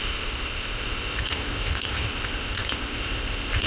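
A few faint computer mouse clicks, some in quick pairs, spread about half a second to a second apart.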